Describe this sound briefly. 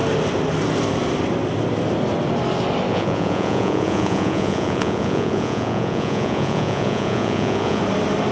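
Several bomber-class dirt-track stock cars racing together, their engines running loud and continuous in one blended drone, the pitches wavering up and down as the cars accelerate and lift through the turns.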